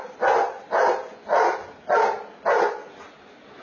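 A dog barking at an even pace, about two barks a second, six barks that stop about three seconds in. The dog is counting out its answer to the sum "10 minus 3" by barking.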